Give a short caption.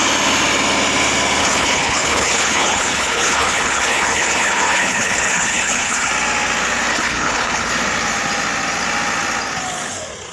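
Massey Ferguson 385 tractor's four-cylinder diesel engine working hard, hauling a loaded gravel trailer up a steep dirt track.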